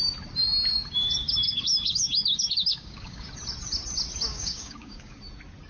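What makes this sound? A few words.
warbler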